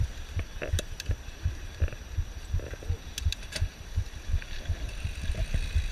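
Mountain bike jolting down a rough dirt trail, picked up by a chest-mounted camera: an irregular run of low thuds with a few sharp clicks and rattles.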